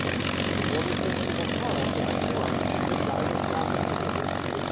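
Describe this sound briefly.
P-51D Mustang's Packard Merlin V-12 engine running at low power as the plane taxis, a steady uneven drone with frequent short sharp pops.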